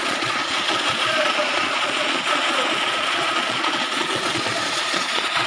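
Water gushing from a pipe into the pool at the bottom of a well: a steady rush with a mechanical running hum under it.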